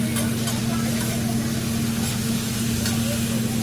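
Food sizzling on a hot teppanyaki griddle, over a steady low hum, with a few light clicks.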